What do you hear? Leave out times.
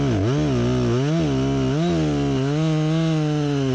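Gasoline chainsaw cutting through a felled tree trunk near its stump.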